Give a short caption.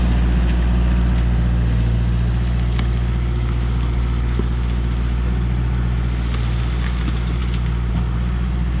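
An engine running steadily at an even speed, a low hum that holds throughout.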